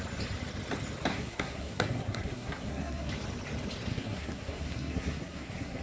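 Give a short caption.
A large engine idling with a steady low hum.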